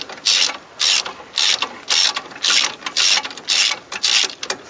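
Hand ratchet clicking in even back-and-forth strokes, about two a second, as it backs out a power steering box mounting bolt; the strokes stop about four and a half seconds in.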